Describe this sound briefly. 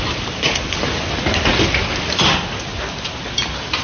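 Large hailstones falling and striking the wet ground and nearby surfaces: a steady patter with scattered sharper knocks.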